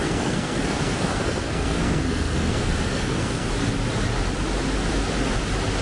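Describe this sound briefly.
Heavy rain pouring down steadily in a loud, even hiss, with a low rumble swelling and fading underneath at times.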